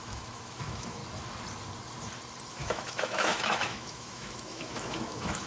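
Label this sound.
frying butter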